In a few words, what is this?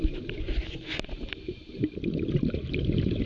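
scuba bubbles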